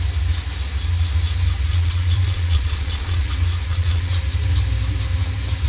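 Loud, steady hissing noise over a deep, constant rumble. It starts and stops abruptly with the shot.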